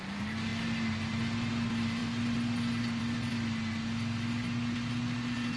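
Tractor engine running steadily while pulling a towable flail mower. Its note dips briefly just after the start, then settles and holds.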